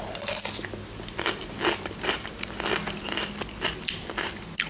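Close-up eating sounds: a bite into a crisp piece of red vegetable, then wet chewing with a run of short crunchy clicks. The loudest crunch comes about half a second in.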